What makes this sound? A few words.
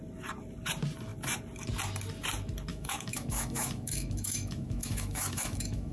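vegetable peeler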